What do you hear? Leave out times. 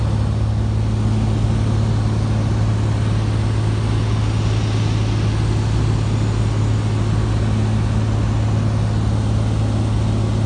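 Light bush plane's piston engine and propeller droning steadily in flight, heard from inside the cabin as a loud low hum that holds one pitch.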